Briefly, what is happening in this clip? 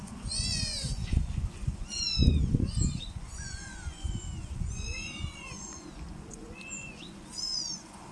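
Kittens mewing.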